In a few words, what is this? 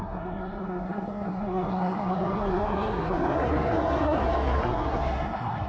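electric bike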